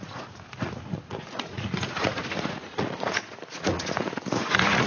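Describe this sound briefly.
Footsteps crunching through snow, one step after another.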